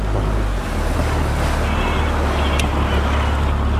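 Yamaha outboard motor running under way, its low hum changing pitch about a second in, with water rushing and splashing past the hull and wind on the microphone.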